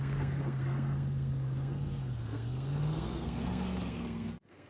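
Hummer H2's V8 engine pulling through mud, holding a steady note, then dipping and rising in pitch as it accelerates away. The sound cuts off suddenly near the end.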